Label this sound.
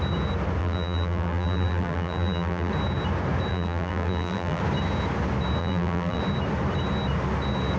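vehicle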